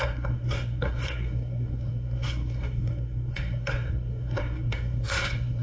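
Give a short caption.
A polymer-stocked 9mm carbine being taken apart by hand: scattered plastic and metal clicks and clacks as parts are pushed out and the stock halves are pulled open.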